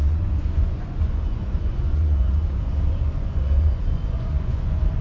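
Outdoor ambience dominated by a steady low rumble with a light hiss over it.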